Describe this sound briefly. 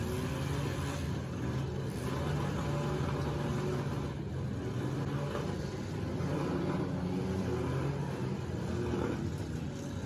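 Many demolition derby cars' engines running and revving hard at once, the pitches rising and falling over one another as the cars ram each other.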